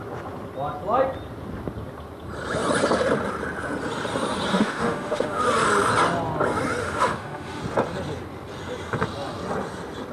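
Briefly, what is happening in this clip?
Radio-controlled scale monster truck driving on a dirt track, heard under a steady hiss with scattered clicks, and people talking in the background.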